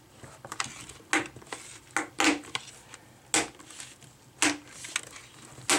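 Plastic screen bezel of an ASUS X551M laptop being pried off by hand, its snap-fit clips letting go in a string of sharp clicks and snaps, roughly one a second, as the bezel comes free of the display lid.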